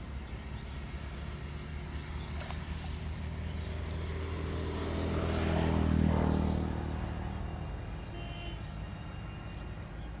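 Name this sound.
vehicle engine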